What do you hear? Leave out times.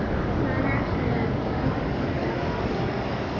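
Indoor waterpark ambience: a steady rush of water under a crowd of voices.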